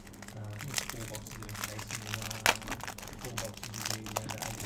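Cellophane wrapper of a basketball trading-card pack crinkling as it is peeled open and pulled off the cards by hand, in many small crackles.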